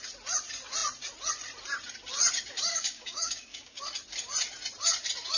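Little egret chicks in the nest giving begging calls: short, hissy chirps repeated about twice a second.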